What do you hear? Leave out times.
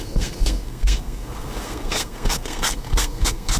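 Cloth rag rubbing briskly back and forth over the engraved markings of a rifle receiver, wiping off excess color-fill paint.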